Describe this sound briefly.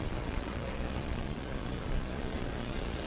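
Trams running along street track: a steady rumble of wheels and running gear.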